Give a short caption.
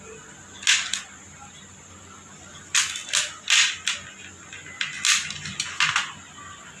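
Small metal jewellery pliers clicking and tapping as they squeeze a crimp bead ('gear lock') shut on beading wire.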